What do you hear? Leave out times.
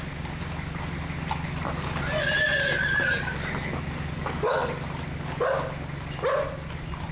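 Horses' hooves striking an asphalt street in a regular beat.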